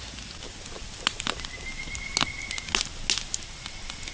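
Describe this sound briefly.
Campfire crackling.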